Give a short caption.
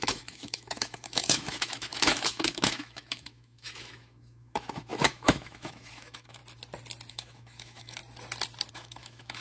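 Cardboard trading-card hanger box being torn open and handled.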